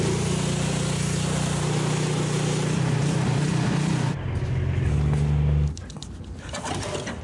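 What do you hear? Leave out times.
Small gas engine of a Simpson pressure washer running steadily under the hiss of the high-pressure water jet blasting a rear axle housing.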